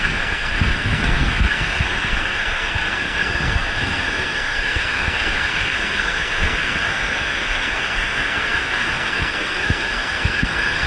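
Shallow river water rushing over rocky ledges and riffles: a steady, even rush of running water.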